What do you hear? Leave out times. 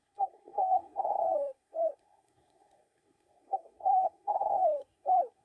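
Spotted dove cooing.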